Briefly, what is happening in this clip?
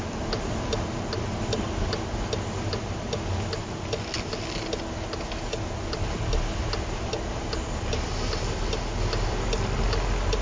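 Car's turn-signal indicator clicking in an even, steady rhythm inside the cabin over the low rumble of the engine and tyres on a wet road.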